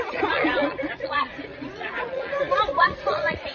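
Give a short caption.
Indistinct voices talking over one another.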